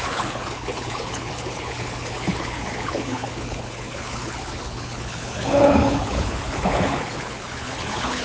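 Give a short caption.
Fast, flood-swollen river current rushing past moored boats and docks, a steady rush of water.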